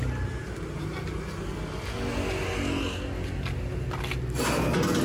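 A motor vehicle's engine running steadily as a low hum, with a loud rush of noise and a few sharp knocks starting near the end.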